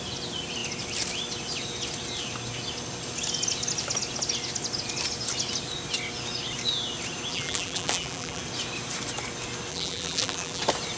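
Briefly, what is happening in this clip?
Outdoor ambience of small birds twittering in many short high chirps throughout, over a steady low hum. A few faint clicks come through.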